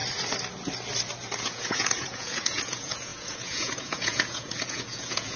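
Indian rupee coins clinking as several hands pick them up and stack them on a woven straw mat: a quick, irregular run of small metallic clicks.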